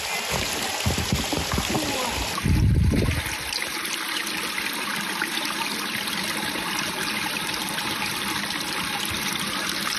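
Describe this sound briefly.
Shallow mountain stream trickling steadily over pebbles.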